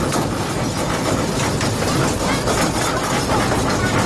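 Ride on a 15-inch gauge miniature train: the cars' wheels rumble steadily on the track, with frequent small clicks and clatter.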